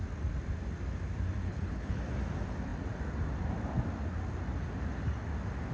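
Steady low outdoor rumble, with a few brief low bumps and no distinct events.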